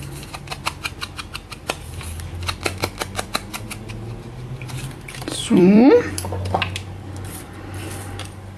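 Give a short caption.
Soft, quick taps of a small foam ink dauber on an ink pad and against the edges of a cardstock piece, coming in bursts of light clicks, with paper being handled.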